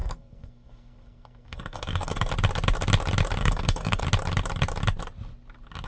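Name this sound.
mechanical keyboard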